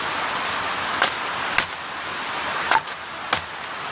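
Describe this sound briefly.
Hatchet striking a thin branch held upright against a log: sharp wooden knocks at irregular intervals, some in quick pairs, with short pauses between runs of strokes.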